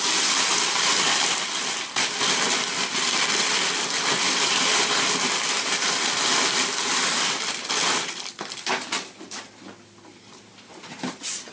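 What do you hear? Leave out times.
Clear plastic wrapping crinkling and rustling as it is pulled off a coiled hookah hose.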